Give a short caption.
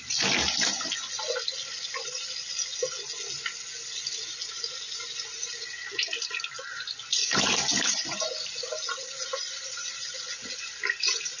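Tap water running steadily into a sink while a person splashes it onto their face to rinse off a face mask, with several louder splashes at irregular intervals.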